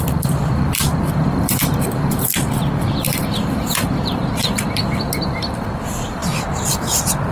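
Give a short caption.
Knife blade working wood.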